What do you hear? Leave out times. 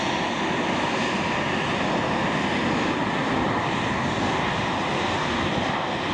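Airbus A320-233's twin IAE V2500 turbofan engines running through the landing roll just after touchdown: a loud, steady jet rush with a steady whine of several tones on top.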